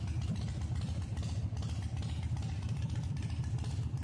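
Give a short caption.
Harley-Davidson chopper's V-twin engine running at a steady idle through loud exhaust pipes, a dense pulsing rumble.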